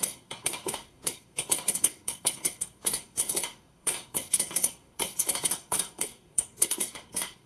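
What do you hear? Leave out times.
A metal spoon tapped rapidly against a table knife, imitating a railway telegraph sounder: sharp metallic clicks in quick groups with short pauses between them, sending Morse-style telegraph code of the Mexican railways.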